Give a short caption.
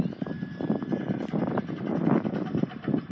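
Outdoor noise from a hand-held phone microphone being carried around a parked car: uneven rustling and knocking from handling and walking over a low outdoor rumble.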